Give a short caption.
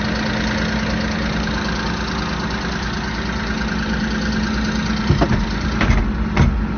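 Mitsubishi Minicab kei truck's engine idling steadily.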